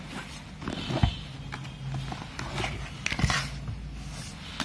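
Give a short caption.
Cardboard box being opened and its plastic packaging handled: irregular rustling, crinkling and light knocks.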